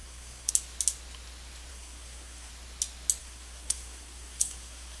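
Light clicks of a computer mouse, about eight, some in quick pairs and some single, spread irregularly over a faint steady low hum.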